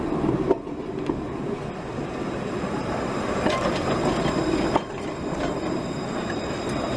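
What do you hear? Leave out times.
Tram running past close by on street track: a steady rumble of the car and its wheels on the rails, with faint high wheel squeal and a few clicks.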